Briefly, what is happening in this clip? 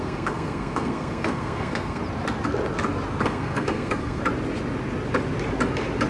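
Footsteps on the wooden sleepers of an old railway bridge.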